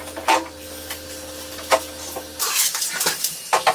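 Particleboard panels of a flat-pack chest of drawers knocking together as the top is seated onto the frame's dowels and cam screws: a sharp knock about half a second in, then a quick run of clicks and knocks near the end.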